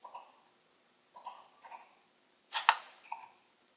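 Computer mouse clicking about five times, spaced irregularly, with the sharpest click a little under three seconds in.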